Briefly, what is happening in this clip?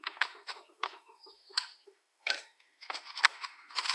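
Nylon trimmer line being wound by hand onto a string trimmer's plastic spool head.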